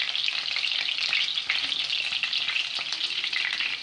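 Cornflour-coated chicken pieces shallow-frying in hot oil in a pan: a steady, loud sizzle with many small pops and crackles as the pieces are turned and lifted out with metal tongs.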